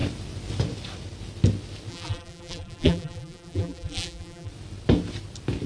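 Rubber cupsoles of white Nike Air Force 1 sneakers thudding down on a tile floor, about seven irregular knocks.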